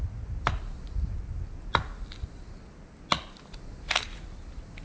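Dry branches of a dead spruce snapping sharply four times, about a second apart, as the dead tree is pulled down and broken by hand for kettle sticks. A low wind rumble on the microphone runs beneath.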